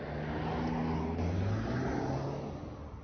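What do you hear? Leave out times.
A car passing close by on the street.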